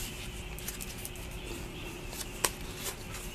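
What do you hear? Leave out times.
Trading cards being thumbed through in the hands: a few faint clicks and slides of card stock.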